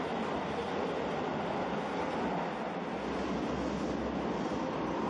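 A subway train running on a platform track in an underground station: a steady rumble and rush of noise that swells slightly in the low end a few seconds in.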